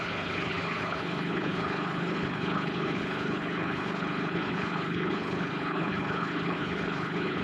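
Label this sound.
engine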